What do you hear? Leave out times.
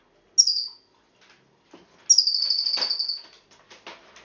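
Caged European goldfinch singing.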